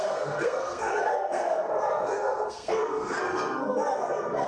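Dogs in shelter kennels barking and yipping over one another in a continuous din, with a brief lull near the middle.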